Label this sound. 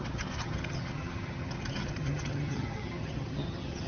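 traffic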